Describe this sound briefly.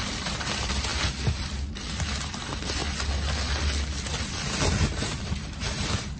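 Plastic bubble wrap crinkling and rustling as it is pulled off and lifted away from books in a cardboard box, with a couple of brief pauses.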